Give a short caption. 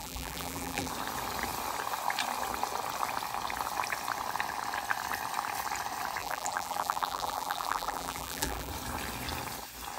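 Food frying in hot fat.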